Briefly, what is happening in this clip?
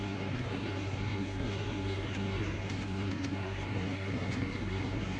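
Massey Ferguson 8280 Xtra tractor's diesel engine running steadily at about 2000 rpm under field load, heard from inside the cab as an even drone. Faint clicks and rattles sound now and then.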